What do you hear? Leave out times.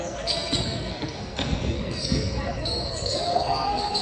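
Basketball game in a gym: a ball bouncing on the court amid voices of players and spectators, echoing in the large hall.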